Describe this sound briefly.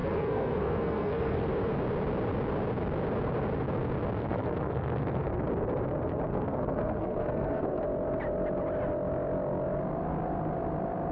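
Onboard audio of a Binary 1200 FPV model airplane in flight: a steady rush of wind over the airframe with the hum of its propulsion motor.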